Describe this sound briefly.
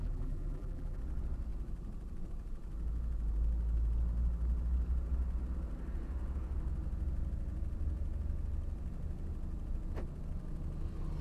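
Truck engine and tyre noise heard inside the cab while driving, a steady low rumble.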